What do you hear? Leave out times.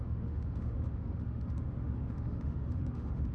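Rolls-Royce Silver Spirit driving along at a steady pace: its V8 engine and the road make a low, steady rumble.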